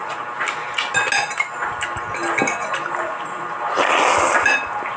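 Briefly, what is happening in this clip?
Metal spoon and fork clinking and scraping against a ceramic bowl while eating.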